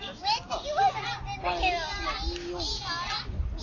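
Children shouting and calling to one another while playing soccer, several high voices rising and falling in pitch.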